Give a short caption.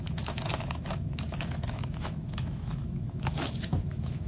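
Light crinkling and rustling of paper and card packaging being handled, in scattered short rustles and faint clicks over a low steady hum.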